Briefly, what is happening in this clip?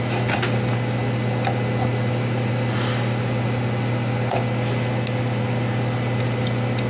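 Steady electrical hum of bench equipment, with a few small clicks from a meter probe and handling on an open CB radio's circuit board.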